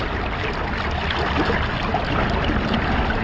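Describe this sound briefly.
Stream water rushing steadily through and around a small metal sampling sluice box set in the current.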